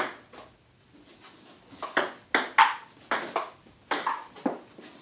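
Table tennis rally: a ping pong ball clicking sharply off paddles and a Sportcraft table, about a dozen hits, two early ones and then a quick back-and-forth run that stops about four and a half seconds in.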